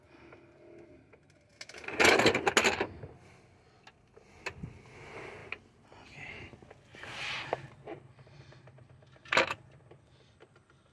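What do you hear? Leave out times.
Rustling and scattered metallic clinks of hand tools while the oil drain plug is refitted under a 2017 Ford Expedition.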